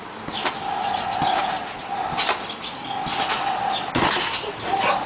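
Trampoline being jumped on: short creaks and thumps from the springs and mat about once a second, with a louder thump about three and a half seconds in as a jumper lands flat on the mat. A faint steady hum runs underneath.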